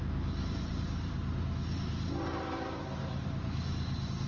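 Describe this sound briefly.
Diesel freight locomotive sounding its horn in the grade-crossing pattern: two long blasts, a short one and a final long one, over the steady low rumble of the engine and train.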